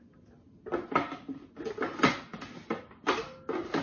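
Clear plastic lid and feed-tube pusher of a Bosch MCM food processor knocking and clicking against the bowl as they are worked into place, a run of short clatters starting about a second in. The lid is catching instead of seating, with the motor off.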